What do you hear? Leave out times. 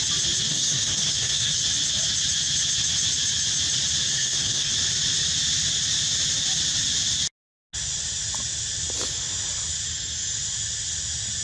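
A loud, steady chorus of insects droning at a high pitch.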